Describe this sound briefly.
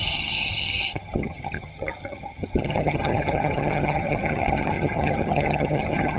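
Scuba regulator breathing close to the microphone.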